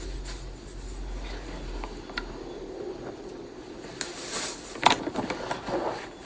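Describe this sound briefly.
Dry reed stalks rustling and crackling as a person moves through a reed bed, in irregular bursts.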